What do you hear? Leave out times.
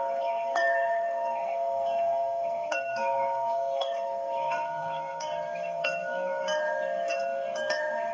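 Wind chimes ringing without pause. Frequent overlapping strikes keep a cluster of long, steady tones sounding, with higher notes chiming in and out.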